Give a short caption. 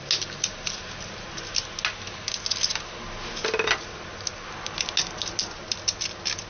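Garlic cloves being peeled by hand: scattered small crackles of dry papery skin and light taps as cloves are set down on a stone countertop and a china plate.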